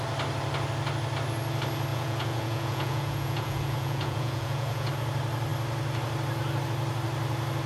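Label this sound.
crane truck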